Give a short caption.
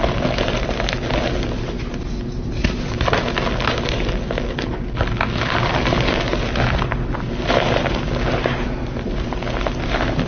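Baked hydrophobic chalk pieces being crushed and crumbled into powder by hand: continuous dry crunching and crumbling, broken by irregular sharp cracks as pieces snap.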